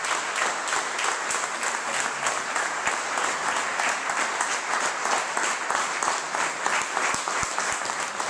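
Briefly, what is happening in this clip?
Audience applauding steadily, a dense, unbroken clapping of many hands.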